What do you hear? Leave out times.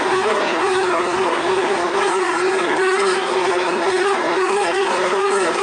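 Steady mechanical drone of a tuna seiner's deck machinery: a constant hum over a noisy rumble.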